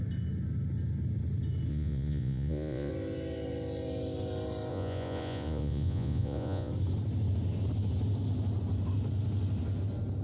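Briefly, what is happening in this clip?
Diesel freight locomotive's air horn sounding for a grade crossing in four blasts.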